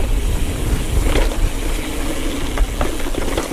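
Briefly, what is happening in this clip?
Mountain bike being ridden on a dirt trail: tyre and trail noise with knocks and rattles from the bike, over a deep rumble. A few sharp clicks come first.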